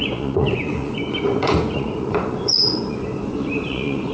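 Songbirds chirping in short repeated phrases, with a few light knocks in between.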